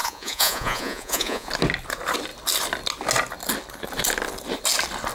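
Several people crunching and chewing a dry, crisp snack eaten straight from plates without hands: irregular sharp crunches and clicks, a few each second.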